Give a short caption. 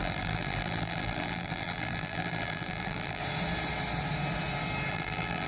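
Northrop F-5 jets' J85 turbojet engines running at idle on the ramp: a steady loud jet whine and rumble.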